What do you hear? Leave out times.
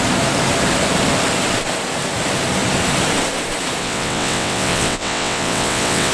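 Case IH 5130 Axial-Flow combine harvesting corn close by: a loud, steady rush of engine and threshing machinery with a faint steady whine, and wind buffeting the microphone.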